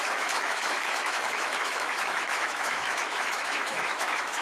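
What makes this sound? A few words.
applause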